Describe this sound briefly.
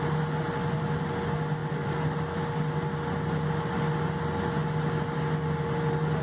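Steady cabin hum of a Boeing 787-8 airliner taxiing with its jet engines at low power, with a few steady tones in it.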